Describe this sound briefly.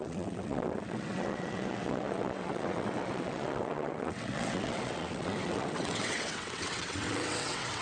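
Can-Am Outlander 800 ATV's V-twin engine running under way, its pitch rising and falling as it tows a sled across snow and ice.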